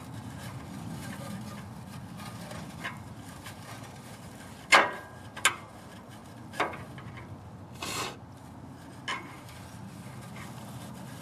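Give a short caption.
Hands working at a car's exhaust pipe and heat shield.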